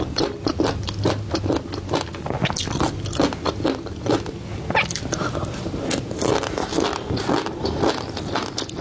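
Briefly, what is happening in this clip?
Close-miked chewing of a mouthful of crispy flying fish roe (tobiko).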